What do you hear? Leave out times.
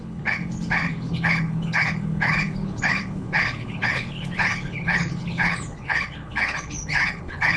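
Common starling calling.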